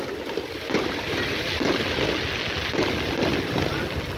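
Aerial fireworks bursting: a series of five sharp bangs, roughly a second apart, over a continuous crackling rumble.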